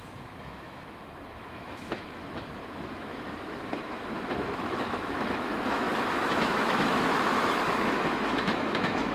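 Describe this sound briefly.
Class 117 diesel multiple unit passing close by.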